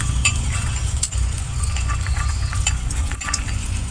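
Metal tool clinking and scraping against a glass bowl as it prods a metal bullion lump in liquid: scattered light clicks over a steady low rumble.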